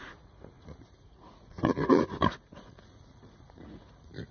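Trapped wild hogs calling, with a loud, harsh burst of squealing about two seconds in and a few shorter, quieter calls around it.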